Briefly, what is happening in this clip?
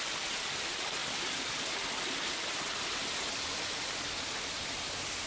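Shallow stream water rushing steadily over a concrete channel bed.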